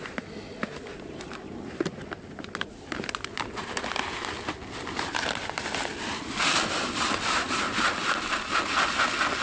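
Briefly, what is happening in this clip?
Plastic bag of fishing micropellets crinkling and crackling as it is opened and handled.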